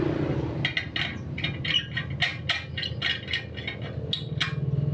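Metal clinking and knocking as the detachable steel burner pot of a homemade used-oil stove is worked in its fittings: a quick irregular run of about a dozen sharp clinks, starting about a second in.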